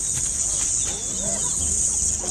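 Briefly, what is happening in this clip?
Crickets chirring steadily, high-pitched.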